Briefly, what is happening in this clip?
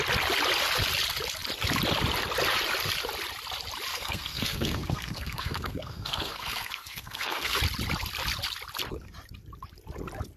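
Shallow water splashing and sloshing in irregular bursts as a person wades and thrashes about in a muddy pond.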